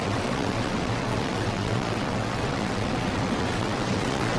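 Steady rushing noise of wind and open sea water, with no distinct events.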